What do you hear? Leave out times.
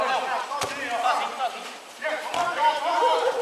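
Indistinct voices calling out during a football game, faint and in several stretches.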